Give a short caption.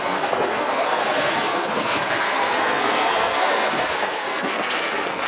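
Freight train passing at speed.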